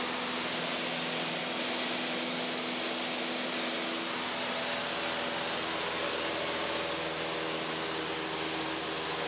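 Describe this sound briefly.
Cessna 152's four-cylinder Lycoming O-235 engine and propeller droning steadily, heard from inside the cabin with wind noise over the airframe, during the climb after takeoff.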